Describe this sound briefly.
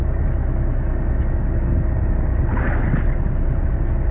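Fishing boat's engine running steadily with a low hum, while waves slap against the hull several times.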